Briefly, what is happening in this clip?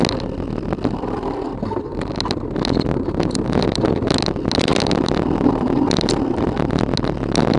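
Trail noise from a Rocky Mountain Element 930 mountain bike descending a dirt singletrack, picked up through a camera strapped to the bike: a continuous rumble of tyres rolling over dirt with frequent knocks and rattles as the bike runs over bumps.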